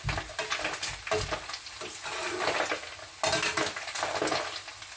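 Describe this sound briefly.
Omena (Lake Victoria sardines) sizzling as they fry in a pan of oil, with scrapes and clinks of a slotted metal spatula as the golden fish are lifted out onto a plate.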